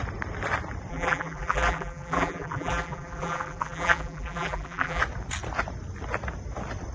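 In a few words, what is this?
footsteps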